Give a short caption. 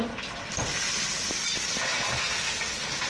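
A tractor-drawn tipping trailer pours recycled hardcore (crushed brick and stone) out of its raised body as it drives, giving a long rushing, rattling slide of rubble over the running vehicle.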